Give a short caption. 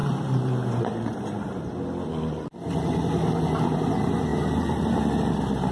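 Suzuki Bandit's inline-four engine, breathing through a homemade exhaust tip made from a Coca-Cola can, running at a high steady rev that drops in pitch and fades as the bike rides away.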